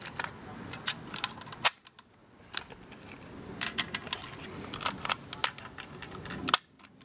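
7.62×39 cartridges being thumbed one by one into a Polish AK-47 magazine: a quick, uneven series of metallic clicks over steady background noise, with a couple of sharper snaps.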